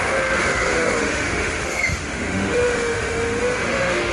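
Lada Niva engine running under load, its pitch wavering up and down as the car works to climb out of a difficult spot on the trail.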